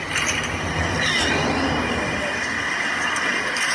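A car passing on the road. Its tyre and engine noise swell to a peak about one and a half seconds in, then slowly fade. A short click comes right at the start.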